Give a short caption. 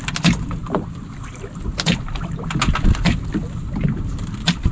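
Sea water slapping and lapping against the hull of a small fishing boat, with irregular sharp knocks and splashes over a low steady rumble.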